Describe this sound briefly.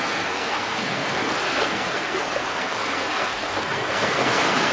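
Steady rushing of waves on the shore.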